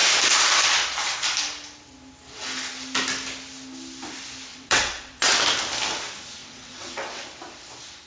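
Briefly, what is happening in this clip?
Hands moving over a tabletop.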